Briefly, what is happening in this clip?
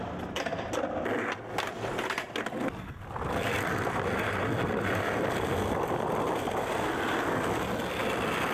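Skateboard wheels rolling on pavement with a steady, gritty rumble.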